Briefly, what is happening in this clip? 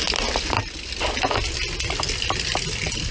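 Heavy rain pouring down and splashing onto a brick patio: a steady rushing hiss.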